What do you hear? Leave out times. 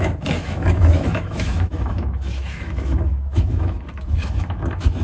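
Roasted almonds rattling and scraping in a metal frying pan as a spatula stirs them, an irregular run of small clicks and scrapes.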